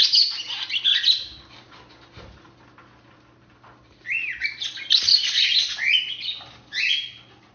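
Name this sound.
budgie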